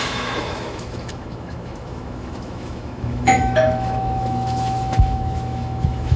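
Doorbell chime rung by pressing the button: two notes a fraction of a second apart, the first note ringing on steadily while the lower second one dies away quickly. A sharp low thump follows about a second and a half later, with two softer ones near the end.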